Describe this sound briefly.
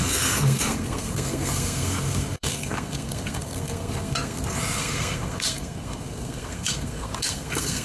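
Close-up eating sounds of a man chewing Korean holiday food: wet chewing and lip smacks, with chopsticks clicking on ceramic dishes, over a faint steady hum.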